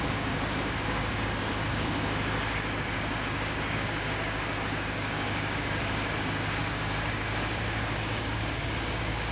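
Boat's engine running steadily at cruising speed as a constant low hum, with the rush of water and spray along the hull.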